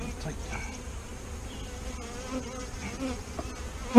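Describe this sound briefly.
Saskatraz honey bees buzzing around an opened hive, a steady wavering drone, with a few short wooden knocks as frames are set back into the hive box.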